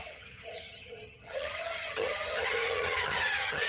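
Cordless drill driving a screw through a wooden crossbar into PVC pipe. Its motor whine rises and falls in pitch and gets louder toward the end.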